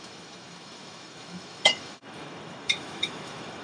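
Eggs sizzling in a frying pan, a steady soft hiss, with a sharp utensil click about two seconds in and two lighter clicks near the end.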